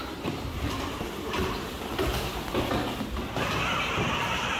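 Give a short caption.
Children's battery-powered ride-on car moving, its electric motors running and plastic wheels rolling on a tiled floor, with a few faint knocks.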